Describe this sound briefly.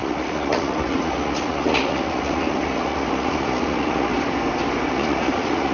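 Steady hum of a rubber-tyred automated people-mover train standing at a station with its doors open.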